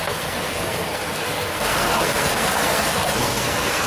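A stream running over rocks, a steady rush of water that grows louder about two seconds in. There is a single short click shortly after the start.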